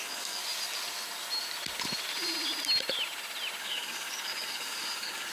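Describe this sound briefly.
Small birds chirping in short, repeated downward-sliding calls over a steady faint background hiss. Two sharp clicks stand out.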